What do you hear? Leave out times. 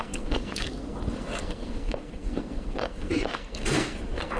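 Close-miked chewing and biting of a spicy chicken-feet dish, with many small irregular crunches and clicks throughout.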